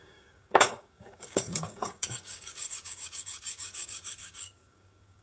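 Hand file scraping back and forth on a small steel governor part, taking off burrs, at about four to five strokes a second. A sharp clack comes about half a second in, then a few knocks as the part is handled. The filing stops briefly near the end, then starts again.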